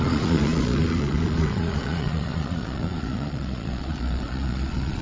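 Steady road traffic noise from scooters and motorcycles passing on wet tarmac.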